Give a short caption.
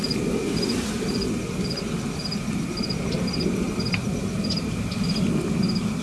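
Field insects calling outdoors.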